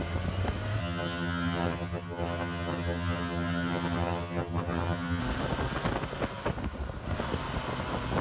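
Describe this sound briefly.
Kawasaki Versys 1000's inline-four engine idling steadily.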